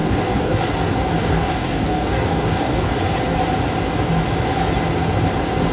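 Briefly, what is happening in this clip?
Steady hum of a small motor: a constant mid-pitched whine over a low drone, unchanging throughout.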